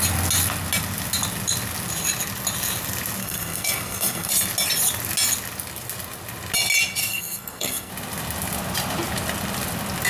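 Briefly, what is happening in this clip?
Metal spoon scraping and clicking against a steel pan as soaked sago pearls are tipped in and stirred through fried onions, over a steady sizzle of frying.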